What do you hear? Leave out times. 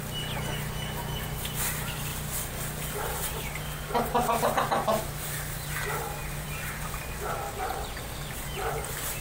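Chickens clucking as they peck at scattered feed, short calls coming again and again.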